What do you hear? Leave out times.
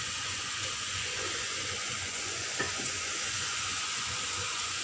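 Fried rice sizzling in a stainless steel wok, with a steady hiss.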